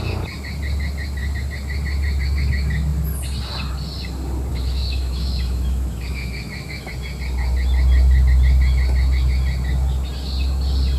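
An animal's rhythmic trilling call, pulsing about six times half a second in two long runs, with a brief falling whistle between them. A low steady rumble runs underneath.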